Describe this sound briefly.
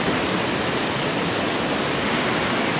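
River water flowing: a steady rush of noise whose tone shifts abruptly a few times.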